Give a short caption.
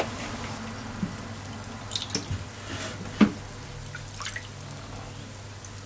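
Water dripping and splashing in a tray as a glass carbon-print plate is worked in it, with a low steady hum underneath.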